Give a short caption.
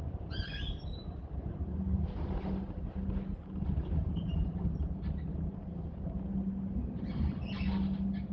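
Cologne KVB Stadtbahn light-rail car running over pointwork.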